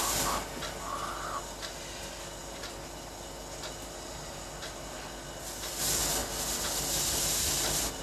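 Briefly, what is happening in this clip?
Plastic bag crinkling as it is opened and filled with cottage cheese, with a spoon scraping in a plastic bucket, in several short bursts separated by quiet.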